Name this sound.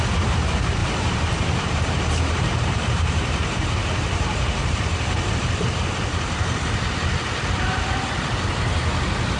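street traffic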